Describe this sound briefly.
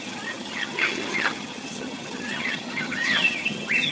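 Birds calling from the trees: short, faint chirps and whistled calls that glide up and down in pitch.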